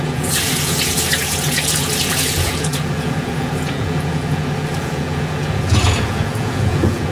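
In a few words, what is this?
water tap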